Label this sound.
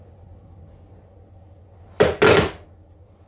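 noise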